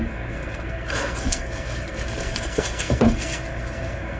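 A cardboard trading-card box handled on a tabletop: a few soft rustles and taps, then one sharp knock a little past three seconds in as the box is set down on the table.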